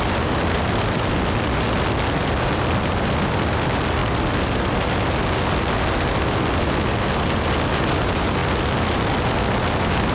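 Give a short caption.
Piper Pawnee towplane's piston engine running steadily under tow power, with heavy wind noise, an even, unchanging drone.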